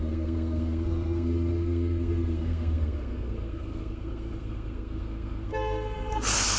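Sport motorcycle engine running steadily under way, its note settling lower about three seconds in. Near the end a vehicle horn sounds briefly, followed by a loud rushing burst of noise.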